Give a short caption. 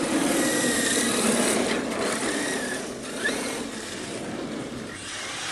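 Radio-controlled car running hard on tarmac: its electric motor whines, rising and falling in pitch as it speeds up and slows, over the hiss of tyres.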